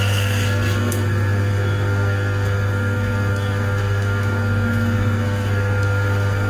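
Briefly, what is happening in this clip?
Arc-welder transformer buzzing loudly and steadily under load, its secondary shorted through a metal bracket and drawing about 25 amps on the primary side.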